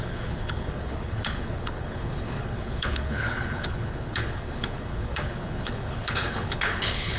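Sharp, irregular metal clicks, about nine of them spaced half a second to a second apart, from a VW T3 (Vanagon) door latch being worked by hand while its over-center spring is fitted.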